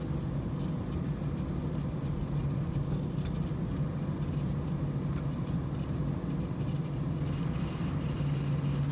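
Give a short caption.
Steady low hum inside an Airbus A319 passenger cabin as the jet pulls up to the gate.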